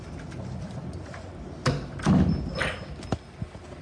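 A few short knocks and one heavy thump, the loudest about halfway through, from hard objects knocking or being handled around a phone.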